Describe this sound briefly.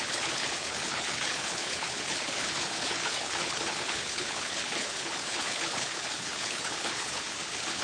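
Hailstorm.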